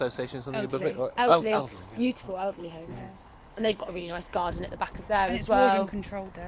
Efford Walk Two: Old folks home - Old folks home